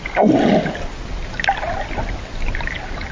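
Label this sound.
water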